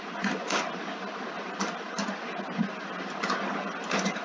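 Computer keyboard keys clicking as text is typed: about a dozen separate, irregular keystrokes, faint, over a low hum.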